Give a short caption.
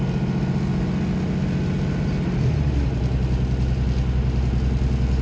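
Diesel engine of an Arriva London DW-class double-decker bus, heard from inside the lower deck, pulling hard under kickdown.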